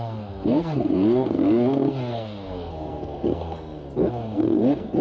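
KTM 125 EXC two-stroke enduro motorcycle engine revved in short throttle blips, its pitch jumping up and dropping back each time. In the middle the revs sink slowly to a low steady note, then several quick blips follow near the end.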